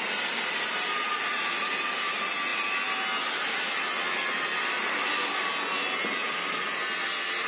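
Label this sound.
gas torch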